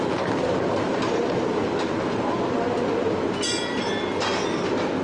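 Metal-on-metal clanks and knocks from work on a ship's launch cradle, two of them ringing out about three and a half and four and a half seconds in, over a steady industrial din.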